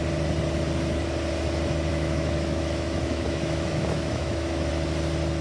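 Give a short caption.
A ferry's engine running steadily.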